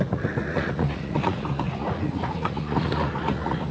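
Scattered light clicks and knocks of the plastic dash bezel and factory stereo of a first-generation Toyota Vios being tugged by hand. The panel does not come free because a screw is still holding it.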